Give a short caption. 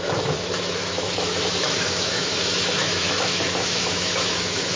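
Garlic, ginger and pork sizzling in a wok while a metal wok ladle stirs and scrapes them.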